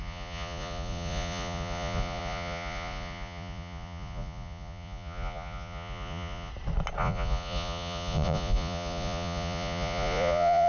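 Storm surf washing and foaming around a camera held low in the water, with a few sharp splashes a little past the middle. Near the end comes a single loud rising cry that holds, then wavers and trails off; it is the loudest sound.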